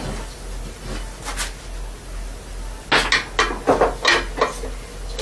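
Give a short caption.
Metal tools and parts clinking and knocking against a walk-behind tractor engine as it is taken apart.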